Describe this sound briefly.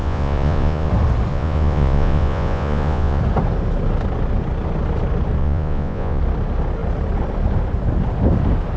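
Wind buffeting the microphone outdoors: a steady, loud, gusty rumble with no distinct events.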